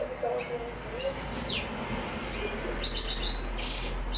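European goldfinch (maqnin) singing: a run of short high chirps and quick downward-sliding whistles, thickening into rapid twittering about three seconds in.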